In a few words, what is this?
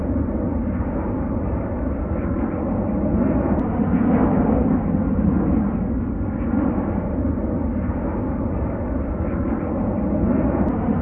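jet airliner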